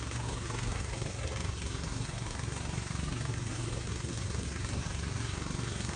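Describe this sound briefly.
Inboard engine of a motorised outrigger boat (bangka) running steadily under way, a loud, unbroken drone.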